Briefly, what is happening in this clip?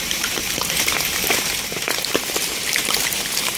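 Steady rain: a constant hiss with many separate drops striking close by, a few louder than the rest.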